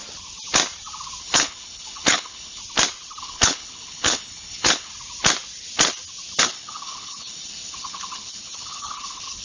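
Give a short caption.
VFC HK416D Gen2 gas-blowback airsoft rifle firing.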